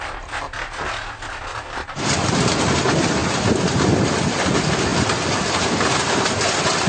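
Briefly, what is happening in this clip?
Wet mouth clicks and smacks from licking food off fingers.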